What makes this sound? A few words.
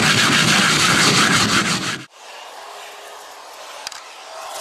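steel wool scrubbing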